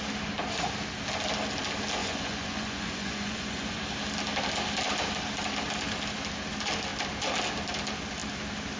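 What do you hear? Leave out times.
Concrete mixer truck running steadily with a low hum while it discharges concrete down its chute, with scattered short scrapes and knocks from the work around it.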